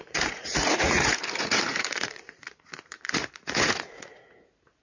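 Clear plastic bag packed with plastic miniatures crinkling and rustling as it is handled, the crackling stopping about four and a half seconds in.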